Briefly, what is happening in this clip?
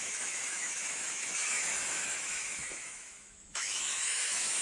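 Angle grinder running steadily against a wooden axe handle.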